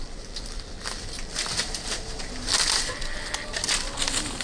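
Dry leaf litter and twigs crunching and rustling underfoot as someone walks through brush: irregular crackles, loudest a little under three seconds in.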